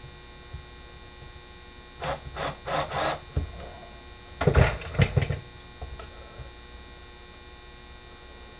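A wooden board being handled and rubbed on a workbench: short scraping strokes in two clusters, about two and about four and a half seconds in, over a steady electrical hum.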